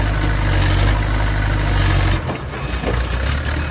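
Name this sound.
backhoe loader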